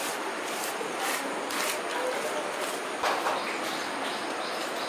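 Hand smearing thick ground rice-and-spice batter over a colocasia leaf: soft wet swishing strokes, about two a second, then a single knock about three seconds in.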